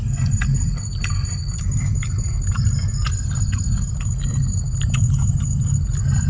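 People chewing and smacking their lips while eating, with many small irregular clicks, over a steady low rumble and a thin, steady high-pitched whine.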